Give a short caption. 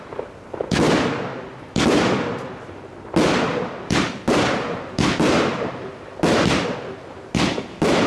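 A 36-shot consumer firework battery (cake) firing silver kamuro shells.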